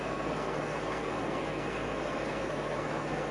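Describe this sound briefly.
Fiat 640 diesel tractor engine running steadily under load, driving a belt-driven wheat thresher, with the thresher's drum, belts and pulleys running loudly alongside it.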